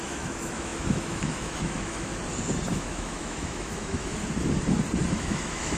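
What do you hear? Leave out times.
Wind buffeting a phone microphone.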